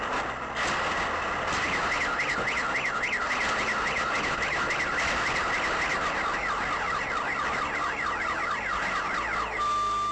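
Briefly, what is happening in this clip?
Car alarm warbling rapidly up and down, set off amid shelling.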